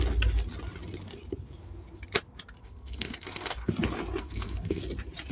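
Hands crushing and crumbling blocks of dyed, reformed gym chalk: dry crunching and crackling as the chalk breaks apart, with one sharp snap a little under two and a half seconds in, then more crumbling.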